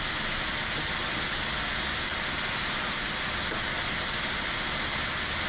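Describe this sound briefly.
Steady low background hiss with a few faint, brief clicks.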